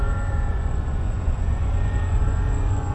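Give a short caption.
Whine of the radio-controlled foam F-16 model's electric motor in flight, its pitch falling and rising as the throttle changes and the plane passes, over a low rumble of wind on the microphone.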